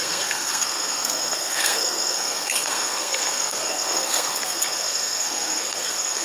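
Steady high-pitched insect chorus, a constant two-tone drone, with a single sharp click about two and a half seconds in.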